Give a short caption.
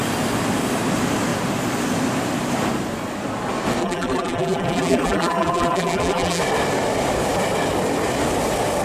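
Seibu 30000 series electric commuter train pulling into the station and braking.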